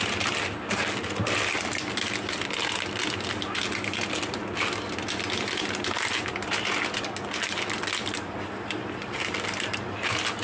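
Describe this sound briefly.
Crinkly plastic candy wrappers being twisted and peeled open by hand: an irregular crackling with sharper crackles now and then.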